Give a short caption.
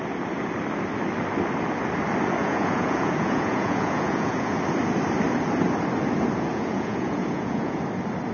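Storm surf.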